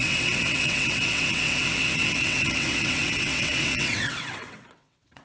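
Small electric mini food chopper running with a steady whine as it grinds dried chilies into powder, then winding down with falling pitch about three and a half seconds in when released. A few light plastic knocks follow near the end as the lid is lifted off.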